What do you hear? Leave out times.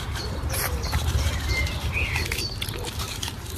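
A pug biting and chewing a slice of watermelon.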